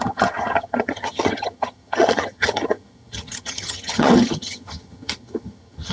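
Foil trading-card pack wrapper being handled, crinkling and tearing in short, irregular rustles, with one louder crackle about four seconds in.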